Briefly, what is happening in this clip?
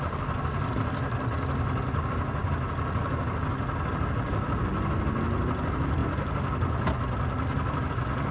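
Boat engine idling steadily, an even low drone that holds without change.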